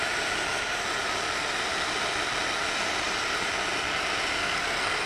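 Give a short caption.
Handheld gas torch burning with a steady hiss, its flame played on a pump's brass shaft sleeve to heat it and loosen the thread-locker beneath.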